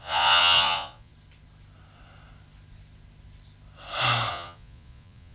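A man's loud gasping breath, then a shorter second breath about four seconds later, acted out as someone jolted back to life from a heroin overdose by a Narcan shot.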